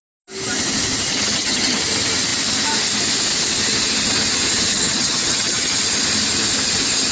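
Loud, steady, high-pitched industrial hiss with a faint low hum beneath, cutting in abruptly about half a second in and running unchanged.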